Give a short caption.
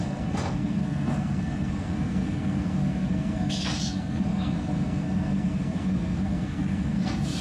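Steady low roar of a commercial kitchen's gas wok burners and extraction hood, with scattered clicks and knocks of metal utensils on steel woks.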